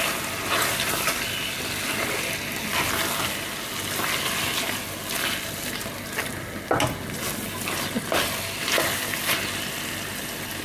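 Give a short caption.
A wooden spatula stirring thick spinach-and-chicken curry in a metal pan, with a faint steady sizzle and now and then a sharp knock or scrape of the spatula against the pan.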